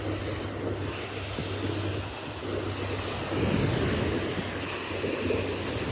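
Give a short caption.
Wind buffeting the microphone, with surf washing on the shore and a steady low hum underneath.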